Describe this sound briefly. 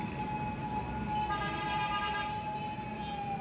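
Heavy city traffic rumbling.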